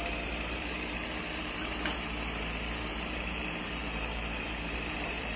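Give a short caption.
Caterpillar 424B backhoe loader's diesel engine running steadily while the backhoe arm digs.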